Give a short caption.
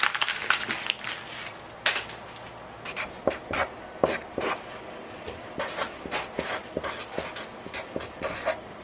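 Felt-tip marker scratching across paper in short, irregular strokes.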